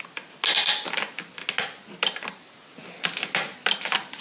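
Irregular plastic clicks and taps from hands handling the air hoses and fittings of a 3D-printed engine. The loudest click comes about half a second in, and smaller ones are scattered after it.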